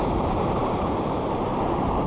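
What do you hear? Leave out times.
Ocean surf breaking and washing up the sand close by, with wind on the microphone.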